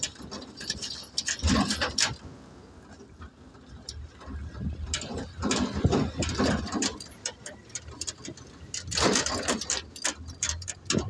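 Vehicle cabin rattling and clattering while driving over a rough, broken gravel road, with irregular clusters of clicks and knocks over a low road rumble.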